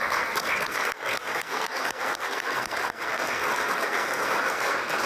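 Audience applauding. Distinct sharp claps stand out over the first three seconds, then the clapping merges into a steady, even wash.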